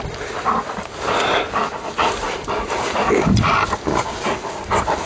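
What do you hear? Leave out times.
A dog panting hard while it tugs and wrestles over a toy in play, with a few louder spells of dog noise along the way.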